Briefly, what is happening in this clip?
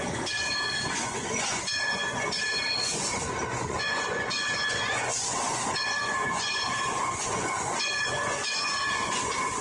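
Climax geared steam locomotive running, heard from on board: a steady rush of steam and working machinery.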